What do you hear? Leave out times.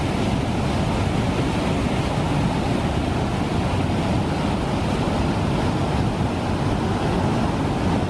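Whitewater rushing steadily through a narrow rock canyon.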